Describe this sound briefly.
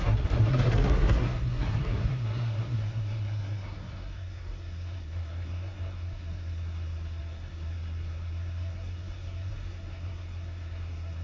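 Citroën C3 WRC rally car's 1.6-litre turbocharged four-cylinder engine heard from inside the cabin.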